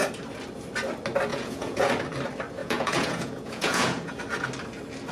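Scattered clicks, taps and knocks of computer hardware handled inside a steel Thermaltake Versa H15 PC case as a motherboard is tried for fit. The loudest knock comes about four seconds in.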